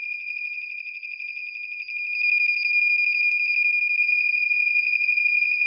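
General Electric 8201-401C ionization smoke alarm sounding a continuous high-pitched alarm tone, set off by canned test smoke; it grows louder about two seconds in.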